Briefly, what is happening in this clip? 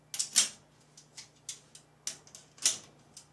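Thin metal chimera poles clicking and clinking as they are pushed into their slots on the Fresnel lens ring frame: a few sharp metallic taps with quieter handling between.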